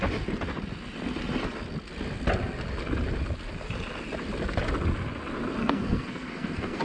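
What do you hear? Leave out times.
Wind buffeting a mountain bike's handlebar-mounted action camera during a fast downhill singletrack descent, over the rumble of tyres on dirt, with occasional sharp clacks from the bike rattling over bumps.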